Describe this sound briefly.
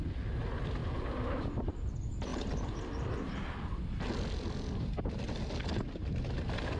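Wind rushing over the handlebar camera's microphone and knobby mountain bike tyres rolling on a dirt trail, with the bike rattling and knocking irregularly over bumps.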